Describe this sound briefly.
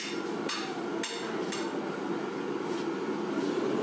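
Workshop background.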